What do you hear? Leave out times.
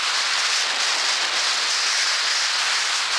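Motorcycle pulling away from a standstill.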